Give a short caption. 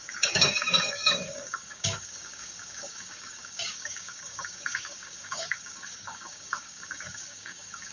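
Saucepan of water simmering on a gas stove with a steady hiss, under scattered clinks and scrapes of a metal utensil against a wok.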